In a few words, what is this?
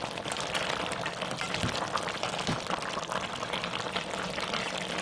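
boiling stew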